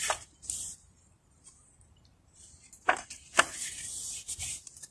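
Pages of a book being leafed through by hand: quick papery rustles and flicks, in one burst at the start and another from about three seconds in, with two sharp page snaps.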